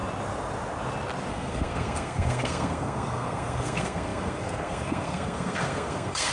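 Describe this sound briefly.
Loaded barbell set back onto the hooks of a steel squat stand.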